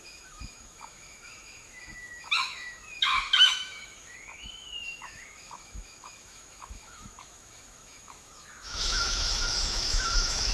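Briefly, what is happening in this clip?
Sri Lankan junglefowl crowing.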